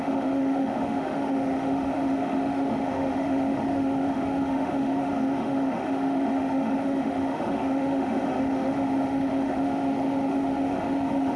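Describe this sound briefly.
Glassworking torch flame burning steadily, a constant rushing noise with a strong steady low hum running under it and no change.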